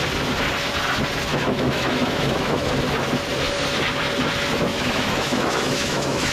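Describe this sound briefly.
Hose-type pet blow dryer running steadily on a puppy's wet coat: a constant rush of air with a faint steady whine.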